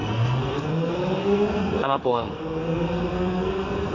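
Volvo diesel coach engine pulling away under acceleration, its note rising over the first two seconds and then holding steady.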